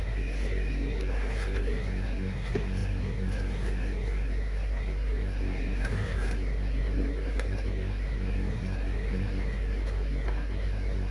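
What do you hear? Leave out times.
Komatsu PC45 mini excavator's diesel engine running steadily.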